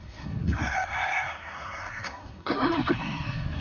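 A rooster crows once, a drawn-out call of about a second starting about half a second in.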